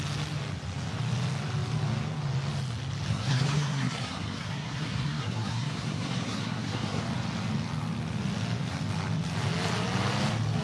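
Engines of many demolition derby compact cars running and revving together, their pitch rising and falling, with a couple of crashes as cars hit each other.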